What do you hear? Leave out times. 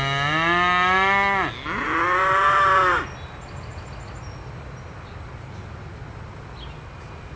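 Belted Galloway cattle mooing.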